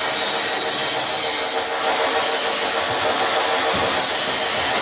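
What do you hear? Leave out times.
Tobacco blending bin machinery running steadily: a continuous loud hiss with an even hum of several steady tones underneath.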